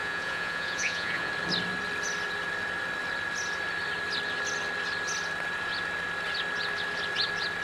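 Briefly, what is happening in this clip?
Small birds chirping.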